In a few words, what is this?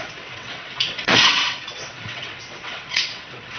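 airsoft revolver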